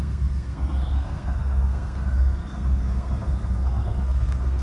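Steady low rumble, rising and falling in strength, with a few faint high chirps now and then.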